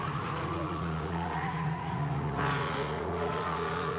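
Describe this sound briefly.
Cars on a road course lapping through a corner one after another, their engines rising and falling in pitch as they slow for the bend and accelerate out.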